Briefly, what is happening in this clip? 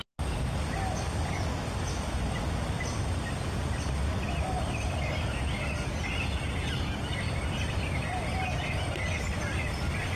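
Many overlapping short calls from a nesting colony of waterbirds.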